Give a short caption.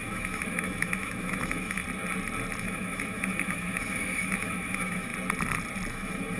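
A vehicle driving steadily along a street, heard from a camera mounted low on it.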